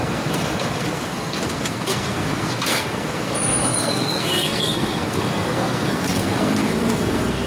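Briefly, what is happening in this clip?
Busy roadside ambience: indistinct background chatter over steady traffic noise, with occasional vehicle horn toots and scattered clicks of steel serving utensils.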